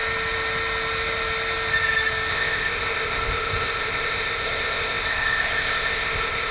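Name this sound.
drill spindle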